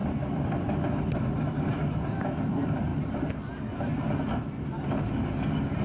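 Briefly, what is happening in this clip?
Electric interurban railcar running on the line close by: a steady rumble of wheels on the rails and of the car itself.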